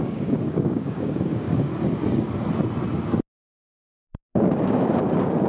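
Wind buffeting the microphone on a moving moped, with the rumble of the ride and traffic underneath. About halfway through the sound cuts out completely for about a second, broken only by a short click, then comes back at the same level.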